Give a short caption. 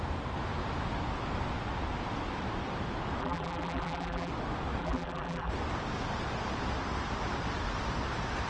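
Steady road noise of a car driving on rain-wet roads: an even tyre hiss over a low rumble.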